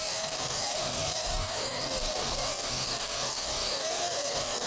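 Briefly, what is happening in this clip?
Parrot AR.Drone quadcopter's electric rotors whirring steadily in flight, the pitch wavering a little as it manoeuvres.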